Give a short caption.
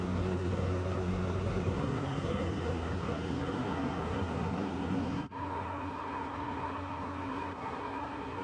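Fishing boat's engine running steadily, heard from on board, with three brief breaks in the sound.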